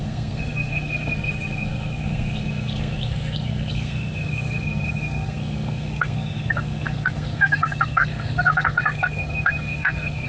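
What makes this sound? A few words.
wild turkey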